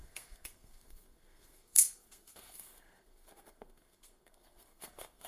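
Folding knife cutting the packing tape on a cardboard box: scattered sharp clicks and scrapes of blade on tape and cardboard, with one louder sharp snap about two seconds in.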